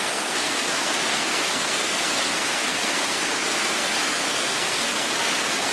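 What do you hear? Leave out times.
Whitewater cascading over rocks at a small waterfall: a steady, unbroken rush of water.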